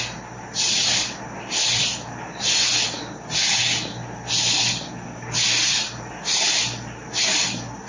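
Short breathy puffs blown through a drinking straw onto wet paint on paper, about one a second, nine in all, each about half a second long: straw blow painting, spreading the paint drops into streaks.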